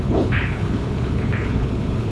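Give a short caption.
Pool balls clicking against each other and being set down on the table as they are taken out of a corner pocket.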